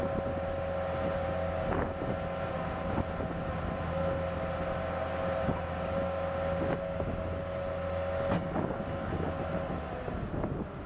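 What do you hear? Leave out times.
Bobcat S650 skid-steer loader's diesel engine running steadily under work.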